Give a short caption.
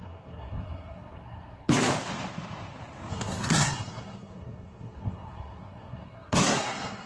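Aerial firework shells bursting overhead.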